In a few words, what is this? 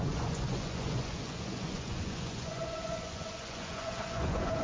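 thunderstorm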